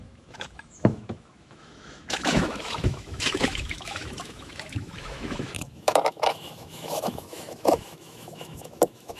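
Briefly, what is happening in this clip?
Splashing in shallow water with irregular knocks and thumps, from wading and handling things around a small boat.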